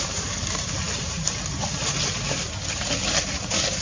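Dry leaf litter rustling and crackling irregularly, a few times a second, as macaques move about on it, over a steady low background noise.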